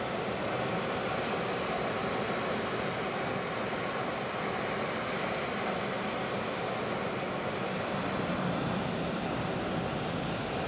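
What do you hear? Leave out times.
Business-jet turbofan engines running at a loud, steady level as the jet moves along the runway.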